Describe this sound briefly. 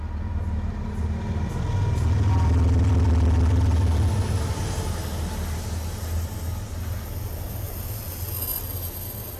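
Two CSX diesel locomotives, one an SD70ACC rebuild, passing close with a heavy low engine rumble.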